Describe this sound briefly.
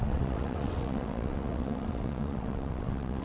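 Steady, loud low rumble of outdoor airport-roadway ambience.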